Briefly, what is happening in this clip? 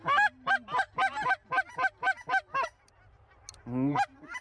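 Geese honking: many short honks and clucks in quick succession, higher calls mixed with deeper honks.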